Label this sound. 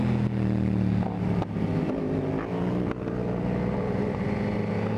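motorcycle engine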